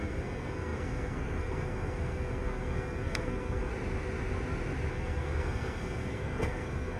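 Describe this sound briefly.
Inside a city bus.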